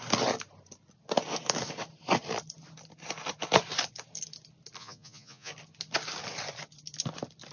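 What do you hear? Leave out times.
Clear plastic wrap and packing tape being slit, torn and peeled off a cardboard parcel: irregular crinkling and rustling with scattered sharp cracks, and a longer stretch of tearing late on as the box is opened.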